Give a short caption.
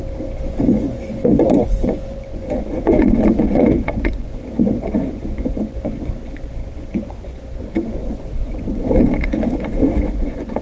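Canoe out on open water: a steady low rumble of wind and water, with scattered knocks of the paddle and gear against the canoe's hull.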